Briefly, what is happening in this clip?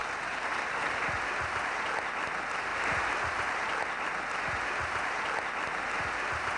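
Live audience applauding.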